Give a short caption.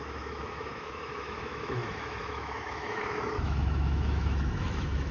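Semi tractor's diesel engine running as it hauls a mobile home section.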